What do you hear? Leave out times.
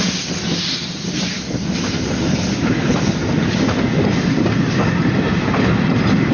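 OKz32-2 steam locomotive working past at close range, its exhaust beating in a regular rhythm.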